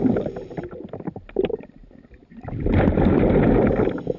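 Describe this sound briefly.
Scuba diver breathing through a regulator underwater.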